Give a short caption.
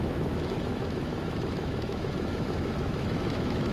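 Helicopter in flight heard from inside the cabin: the engine and rotors make a loud, steady noise, mostly low.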